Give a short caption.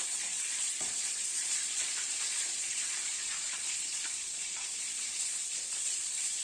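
Plastic spatula stirring chopped chilli-and-shallot sambal into tamarind water in a bowl, with a few faint clicks against the bowl, over a steady hiss.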